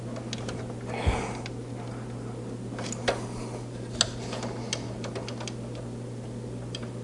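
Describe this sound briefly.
Irregular clicks and taps of a screwdriver and small screws against a PC case as a 140 mm fan is fastened at the top of the chassis.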